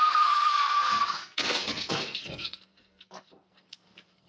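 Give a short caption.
A car collision: a loud crash impact.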